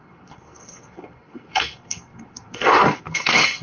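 Plastic shrink-wrap on a hockey card box being handled and torn, crinkling in a few short crackling bursts that start about two seconds in.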